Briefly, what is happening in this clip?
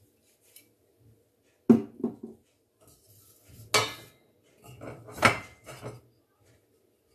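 Scattered knocks and clinks of cookware being handled: a wooden spatula and a stainless steel pot knocking on an electric stove top.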